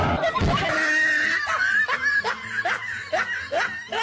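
A small child laughing hard in short repeated bursts, after a high-pitched squeal, with a sudden low swoosh at the very start.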